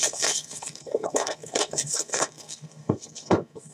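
Cardboard trading-card hobby box being handled and opened: a quick run of rustles, scrapes and crinkles, with a sharp one at the start and a lull near the end.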